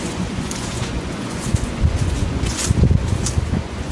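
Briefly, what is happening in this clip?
Footsteps on grass over a quiet outdoor background.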